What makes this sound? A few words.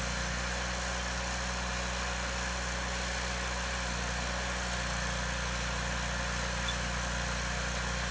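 welder engine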